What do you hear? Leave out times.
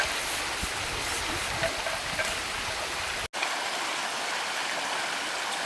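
River water flowing, a steady even rush.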